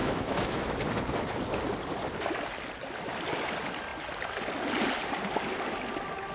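Small waves on open water lapping and splashing, an even wash of water noise.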